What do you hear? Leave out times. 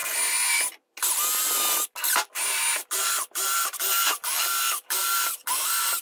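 Cordless drill running in many short, abruptly stopping bursts, its motor whine rising and falling, as screws are driven through slotted steel rails into timber beams. A few light clicks come before the first burst.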